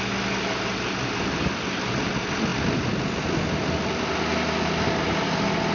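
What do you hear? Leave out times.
Heavy fire trucks driving by with their engines running, one after another.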